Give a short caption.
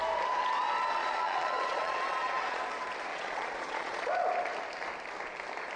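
Audience applause that slowly dies away.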